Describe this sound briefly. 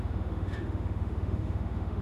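Tractor engine running steadily, driving a belt-driven threshing machine whose drum and pulleys are turning.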